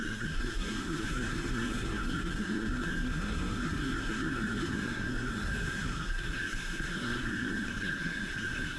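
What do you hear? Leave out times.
Water rushing and spraying past a wakeboard being towed across a lake, with wind buffeting the action camera's microphone.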